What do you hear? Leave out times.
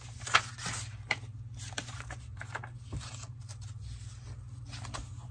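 Paper pages and card flaps of a handmade junk journal being handled and turned, with scattered rustles and light taps.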